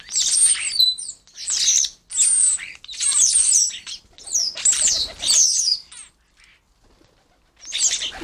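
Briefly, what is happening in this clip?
European starlings squabbling at a fat ball feeder: bursts of harsh, scratchy chattering and squawking calls mixed with wing flapping.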